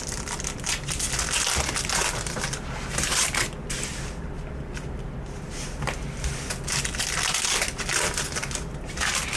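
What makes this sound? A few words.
card pack wrapper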